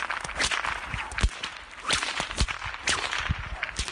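A whip cracking repeatedly: a rapid series of about eight sharp cracks, roughly two a second, at uneven spacing.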